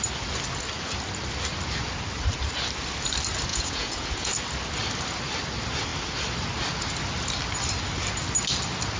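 A dog's chain collar and tags jingling and clinking in irregular bursts as she jerks and tugs on a springpole rope toy, busiest about three and a half seconds in and again near the end.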